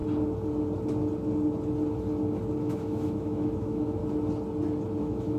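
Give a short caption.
Steady hum of bakery machinery, with two held tones over an even whirring noise, unchanged throughout, and a few short knocks.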